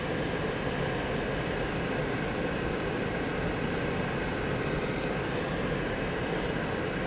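Steady driving noise heard inside a car's cabin while it travels along a paved highway: tyres on asphalt, engine and wind, running evenly with no distinct events.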